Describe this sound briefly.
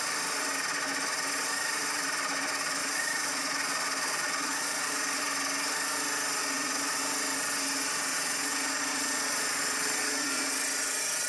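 Homemade table saw cutting a tenon cheek in a board fed upright through the blade against a jig.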